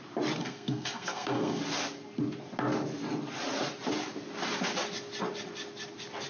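Kitchen knife scraping the scales off a lionfish on a cutting board: quick, repeated rasping strokes, with two sharper knocks about one and a half and three seconds in.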